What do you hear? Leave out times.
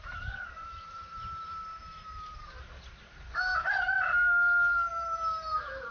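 Roosters crowing repeatedly, about five long crows with fainter ones between.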